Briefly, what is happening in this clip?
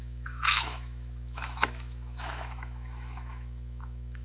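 Crunching and chewing of caramel-coated corn puffs and peanuts.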